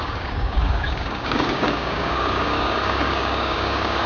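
A two-wheeler's engine running steadily while riding along a road, under a heavy low rumble of wind on the microphone. There is a brief uneven patch about one and a half seconds in, then the engine note holds steady.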